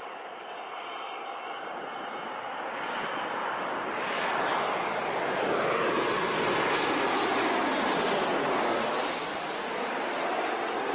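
Twin-engine jet airliner on final approach passing low overhead: its engine noise swells over a few seconds, a whine slides down in pitch as it goes over, and the sound eases off as it moves away.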